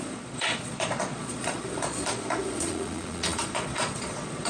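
Light clicks and taps, about a dozen at uneven spacing with the loudest about half a second in, from hands working the connectors and controls of a power amplifier.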